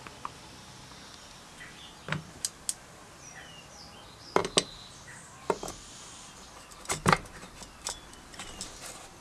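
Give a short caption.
Metal parts being handled as a piston in a ring compressor is set on a small engine's cylinder: scattered sharp clicks and knocks.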